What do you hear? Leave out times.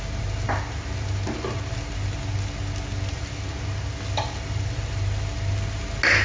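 Steady low hum from the electric hob.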